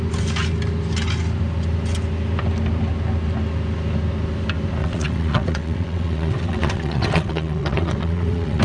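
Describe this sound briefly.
A Cat 304 mini excavator's diesel engine runs steadily under hydraulic load while its bucket digs a trench. Irregular clanks and scrapes come from the bucket and soil throughout.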